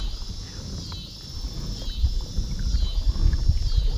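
A chorus of insects buzzing high, swelling and fading about once a second, over a low rumble on the microphone that grows louder in the second half.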